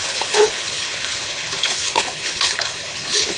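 A handful of short, scattered clicks and knocks of bamboo pieces being handled and fitted together as a bamboo mud-lobster trap is set, over a steady outdoor hiss.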